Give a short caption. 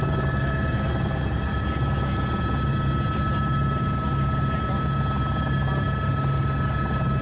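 Helicopter engine and rotor noise heard from inside the cabin: a steady low drone with a thin high whine over it.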